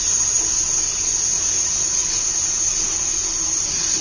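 Gas stove burner hissing steadily as it heats a pan, cutting off abruptly near the end.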